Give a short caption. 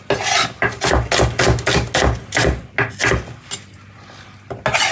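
Knife chopping onion on a cutting board.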